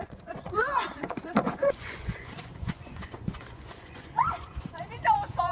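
Hoofbeats of a horse trotting on a lunge line, with a person's voice briefly about half a second in and again near the end.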